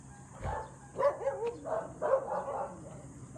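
A dog barking, a run of short barks with gaps between them.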